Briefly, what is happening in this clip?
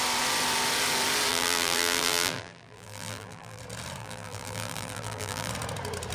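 Super modified four-wheel-drive pulling truck's engine at full throttle under load.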